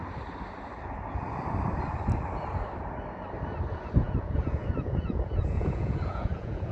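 Outdoor wind buffeting the microphone, with faint short bird calls in the middle stretch.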